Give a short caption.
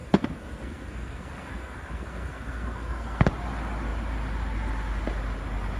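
Aerial firework shells bursting.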